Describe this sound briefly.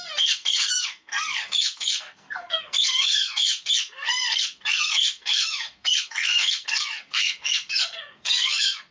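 Blue Indian ringneck parakeets squawking loudly in rapid, harsh runs of calls, with only brief pauses.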